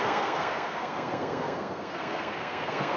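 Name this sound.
sea waves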